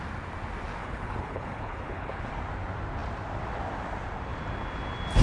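Steady city street traffic noise. Near the end, a sudden loud crash that lasts under a second, as a window's glass shatters.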